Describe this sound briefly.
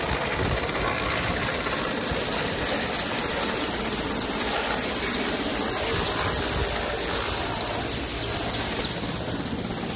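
Mil Mi-8-family twin-turbine transport helicopter running steadily with a fast rotor chop and turbine whine as it hovers low, descends and settles onto the ground.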